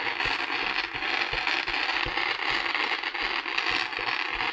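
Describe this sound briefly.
Ground fountain firework spraying sparks.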